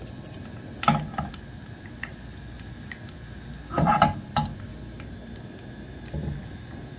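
Slivered almonds frying in ghee in a pan, with scattered small crackling ticks. Louder clattering knocks come about half a second in and again around four seconds in.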